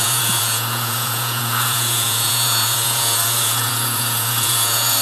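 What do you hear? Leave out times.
Bosch bench grinder running, its brass wire wheel scrubbing rust off the steel head of a hammer pressed against it: a steady motor hum under a harsh scratchy brushing.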